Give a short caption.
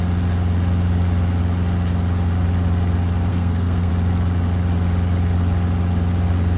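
Drone's propellers and motors humming steadily in flight.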